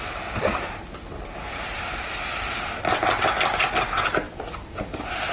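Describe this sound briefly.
Rubbing and scratching in a small box as a cat plays in it with a person's hand.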